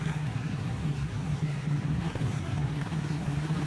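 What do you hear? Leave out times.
Steady low drone of a motor vehicle engine running, with a few faint clicks over it.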